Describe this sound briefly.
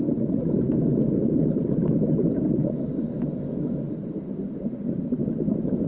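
Muffled underwater sound of a scuba diver breathing through a regulator: a continuous rumble of bubbles that swells and fades.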